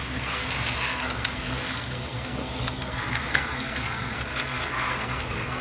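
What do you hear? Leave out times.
Model Doraemon tram running around the diorama's track: a faint, steady whir and rattle of its small motor and wheels that swells and fades several times as it moves nearer and farther.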